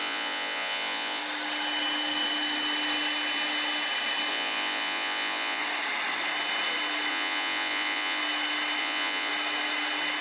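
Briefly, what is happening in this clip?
CNC wood lathe turning a wooden blank, its cutting knives shaving the spinning wood: a loud, steady rush of cutting noise with a high motor whine and a lower hum that comes and goes.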